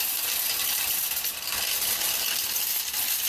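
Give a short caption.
Laughter.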